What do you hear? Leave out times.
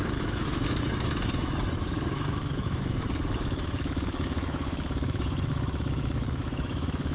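Off-road dirt bike engine running under load on a trail, its pitch rising and falling with the throttle.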